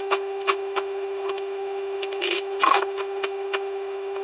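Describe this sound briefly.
A metal spoon scooping and tapping sugar in a clear plastic container: scattered light clicks and scrapes.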